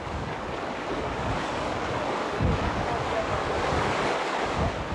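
Small sea waves breaking and washing around shoreline rocks, with wind buffeting the microphone in gusts; one low thump about halfway through.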